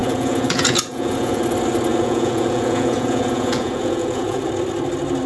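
WEN 3939 9-inch bandsaw running with no wood in the blade, a steady motor hum. A short clatter of cut wood strips being handled sounds just under half a second in.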